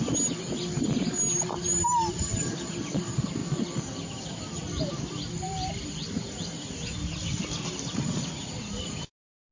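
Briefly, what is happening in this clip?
Outdoor rural ambience: a steady high insect drone with a few short bird chirps and faint rustling.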